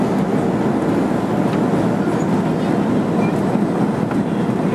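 Steady rumble of engine and airflow noise inside the cabin of a Boeing 737-300 in flight, from its CFM56 turbofans and the air rushing past the fuselage.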